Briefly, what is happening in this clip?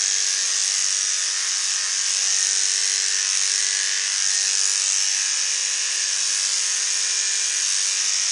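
A few handling clicks.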